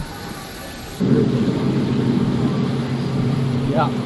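Wind buffeting the microphone, then about a second in a steady low mechanical hum of airport apron machinery, aircraft or ground equipment, starts abruptly and keeps going.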